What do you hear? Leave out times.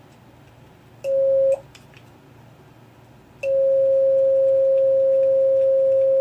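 Megaphone sounding a steady mid-pitched tone in three stretches, switching on and off abruptly.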